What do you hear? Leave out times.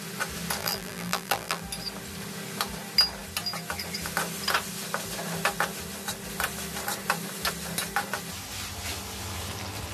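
Steel spoon stirring and scraping chopped onions with crushed ginger and garlic in a metal kadai, clinking repeatedly against the pan over a light sizzle of frying oil.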